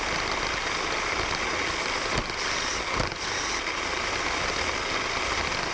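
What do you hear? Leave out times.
VEX competition robot's electric motors and geared mechanism running steadily right next to the microphone, with a few sharp knocks.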